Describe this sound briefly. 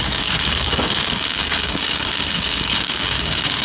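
Shopping cart rolling over a hard store floor, its wheels and wire frame rattling, with steady footsteps and background store noise.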